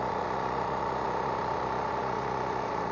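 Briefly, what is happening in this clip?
Makita 40V XGT 2-gallon Quiet Series cordless air compressor (AC001G) running steadily with a low hum.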